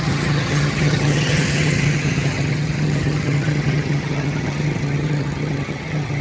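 Road traffic: the engines of passing cars and motorcycles running with a steady low rumble that swells about one and a half seconds in and eases off toward the end.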